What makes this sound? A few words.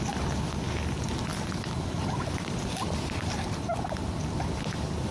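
turkey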